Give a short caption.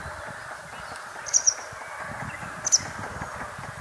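White wagtail calls.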